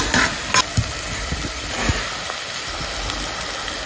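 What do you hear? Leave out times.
Diced onion and butter sizzling in a stainless-steel pot on an induction hob while a metal spoon stirs and clicks against the pot. It opens with a knock as the pot is set down and a faint steady hum.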